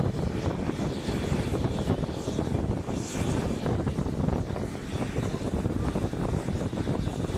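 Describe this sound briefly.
Steam-hauled passenger train running along the line, heard from an open carriage window: a steady rumble of the wheels on the track.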